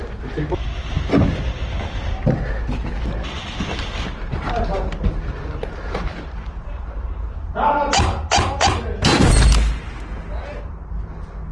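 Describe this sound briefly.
Muffled talk between players.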